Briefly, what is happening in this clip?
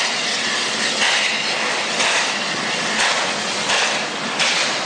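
Steam locomotive running close by, its exhaust chuffing in a steady rhythm over a loud hiss of steam.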